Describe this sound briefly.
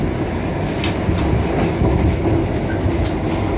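Running noise of a GySEV Siemens Taurus electric locomotive and the coupled passenger coach, heard from the coach just behind the locomotive: a steady rolling rumble of wheels on rail with scattered sharp clicks and knocks from the wheels passing over rail joints.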